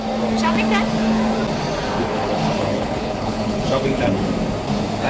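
Indistinct voices talking over steady, loud background noise.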